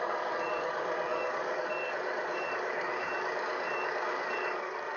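Tamiya MFC-01 multi-function unit's speaker in the 1/14 King Hauler playing its simulated truck engine with a reversing beep, a short high beep about twice a second: the truck is in reverse. The beeping stops about four and a half seconds in.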